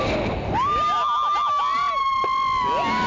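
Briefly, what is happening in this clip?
Riders on a giant swing screaming.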